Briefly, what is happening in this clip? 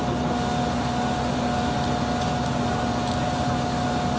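An engine running at a steady speed.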